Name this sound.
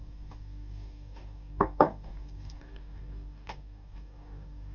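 kettle pouring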